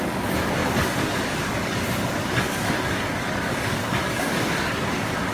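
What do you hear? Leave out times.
CNC 3D wire bending machine running, its head feeding and bending wire with a steady clattering noise and small clicks.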